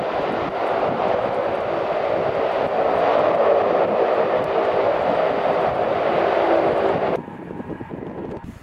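Antonov An-12's four turboprop engines running at high power on the runway: a loud, steady drone with a hum of several steady propeller tones. It cuts off abruptly about 7 seconds in, leaving a much fainter sound.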